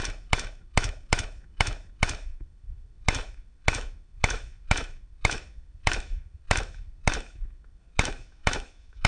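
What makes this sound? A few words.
rifle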